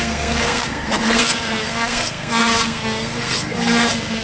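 OMP Hobby M1 micro electric 3D helicopter in flight, its rotor buzz rising and falling in repeated surges about once a second.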